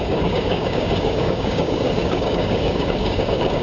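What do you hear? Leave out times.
Steady, loud rumble of narrow-gauge K-36 steam locomotive 487 running along the track, picked up at its front headlight, with wind rushing on the microphone and no separate exhaust beats standing out.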